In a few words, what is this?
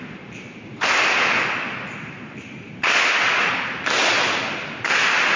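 group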